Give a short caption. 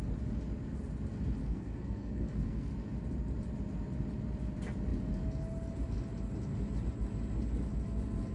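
V/Line VLocity diesel railcar running, heard from the driver's cab as a steady low rumble.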